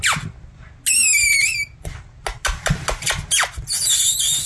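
Quick sharp clicking made to coax puppies over, in two runs of about five clicks a second, with a short high wavering squeak between them.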